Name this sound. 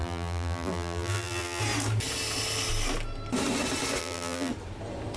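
cordless drill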